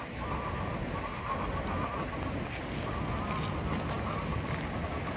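Ducks calling from the lake over a steady low rumble.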